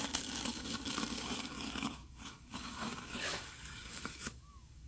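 Hobby knife scraping and slicing along packing tape on a cardboard box seam, with heavy breathing close to the microphone. It dies down about four and a half seconds in.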